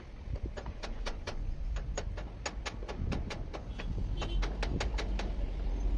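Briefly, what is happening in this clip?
A steady low rumble, like road traffic.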